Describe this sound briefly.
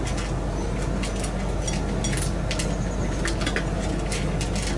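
A cat eating dry kibble from a metal bowl: irregular quick crunches and clicks in small clusters as it chews and picks up pellets.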